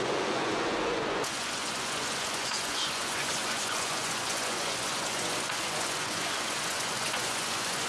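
Heavy rain falling in a steady hiss during a thunderstorm, with a few sharp taps of drops striking close by. It follows a steady indoor hum with faint tones as a monorail pulls into the station, which cuts off suddenly about one and a half seconds in.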